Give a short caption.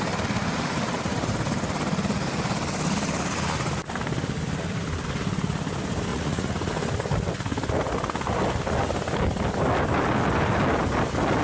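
Sikorsky H-60 helicopters' rotors and turbines running loud and steady as they take off and fly. First a Black Hawk passes overhead.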